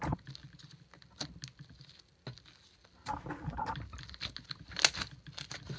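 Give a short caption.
Slime mixed with Daiso clay (butter slime) being kneaded and stretched by hand: sticky squishing with many small clicks and crackles, coming in irregular spells.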